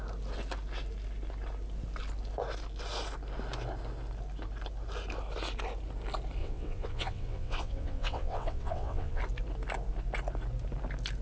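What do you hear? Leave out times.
Close-up eating sounds.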